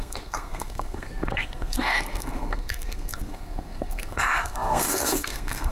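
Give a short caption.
A person chewing and smacking on soft durian flesh, with many short mouth clicks and smacks throughout.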